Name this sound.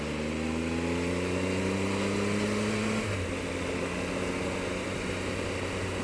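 motorcycle engine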